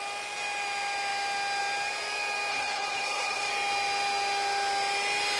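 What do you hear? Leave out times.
Compact router running steadily with a constant whine, cutting a shallow 2 mm groove into plywood with a straight cutter guided along a track. It grows slightly louder as the cut goes on.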